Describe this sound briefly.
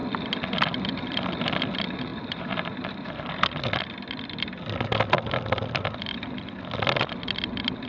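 Ride noise picked up by an action camera mounted on a slowly climbing bicycle: a steady rumble of tyres and nearby street traffic, broken by frequent irregular rattles and clicks from the bike and camera mount.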